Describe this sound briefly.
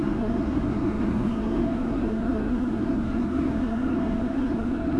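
XPro Templar X 250cc dirt bike engine with a 30mm Nibbi carburetor, accelerating hard from a launch with the rear tire spinning.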